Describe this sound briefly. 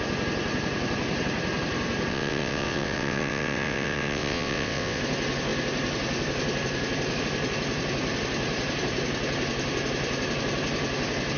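Truck-mounted mobile rice mill running steadily as it hulls and polishes rice, a loud, even machine noise with a steady hum.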